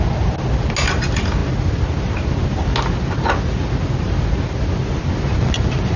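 A few light metallic clicks and taps, about half a second in, twice around two and a half seconds in and again near the end, from handling a freshly machined thin metal stepper motor bracket on the machine table.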